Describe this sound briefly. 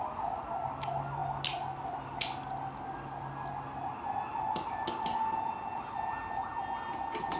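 A few sharp metal clicks and clacks as a folding stainless multi-tool is closed and set down and a hurricane lantern's wire handle is moved.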